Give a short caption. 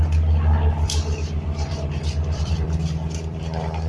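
Scratching and rubbing of handling noise over a steady low hum.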